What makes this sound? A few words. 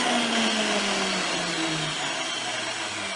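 magnetic drill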